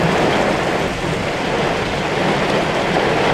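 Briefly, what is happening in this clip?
Heavy rain and gusting storm wind in a thunderstorm, a steady dense hiss.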